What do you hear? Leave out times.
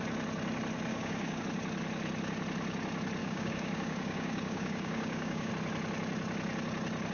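2016 Kubota B26 compact tractor's diesel engine idling steadily.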